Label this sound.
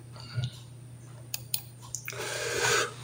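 computer mouse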